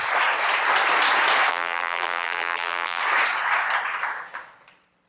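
Audience applauding, a steady patter of many hands clapping that dies away about four and a half seconds in.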